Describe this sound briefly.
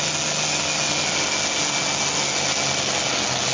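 Allis-Chalmers 190 XT tractor's turbocharged diesel engine running hard under load in a tractor pull.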